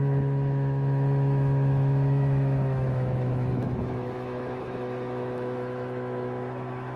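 A river boat's motor running steadily under way. About three to four seconds in, its note dips slightly and it gets a little quieter.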